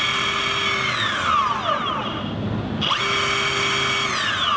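Newly fitted replacement electric motor of a Boosted Board V2 spinning the free rear wheel through its belt drive in a test run, twice. Each time it starts abruptly into a steady high whine, holds for about a second and a half, then winds down with falling pitch as the wheel coasts to a stop.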